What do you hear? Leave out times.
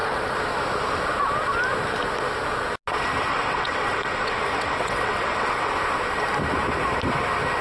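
Beach ambience: faint distant voices of beachgoers over a steady wash of bay water and light breeze.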